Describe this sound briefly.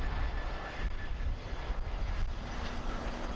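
Airbus A320-214's CFM56 jet engines on landing: a loud jet roar with a heavy low rumble that swells to its peak as the airliner passes close by, with thin fan-whine tones that slowly fall in pitch. The roar carries on, a little lower, as the jet rolls down the runway after touchdown.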